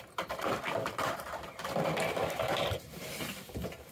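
Irregular clicks, taps and rustles of a clear plastic packaging insert and a vinyl Funko Pop figure on its clear plastic stand being handled on a wooden table.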